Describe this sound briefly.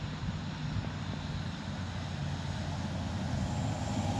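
Scania box truck's diesel engine pulling away from a roundabout and passing close, getting louder with its engine note rising as it accelerates. After a cut, a loaded Scania log truck approaches along a highway.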